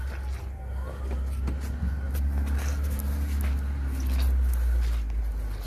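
Steady low rumble with scattered light clicks and knocks as a handheld camera is carried across a lawn: wind and handling noise on the microphone.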